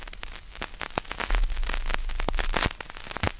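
Surface noise of a 45 rpm vinyl single playing past the end of its recording: dense crackle and sharp clicks over a low rumble.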